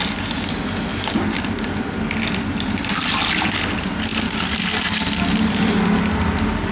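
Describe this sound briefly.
Water splashing and pouring out of a plastic bag into a shallow tub, with the plastic bag crinkling.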